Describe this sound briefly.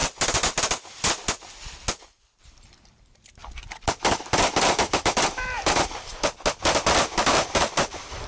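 A line of handguns firing together.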